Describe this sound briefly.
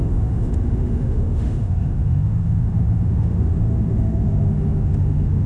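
Steady low rumble throughout.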